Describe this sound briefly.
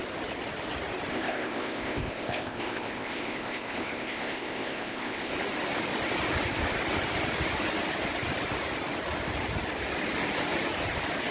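Typhoon downpour driven by strong wind: a steady, dense hiss of heavy rain.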